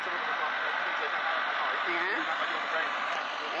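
Delivery truck's engine running steadily to drive its truck-mounted crane while it unloads roof trusses, with a brief voice about halfway through.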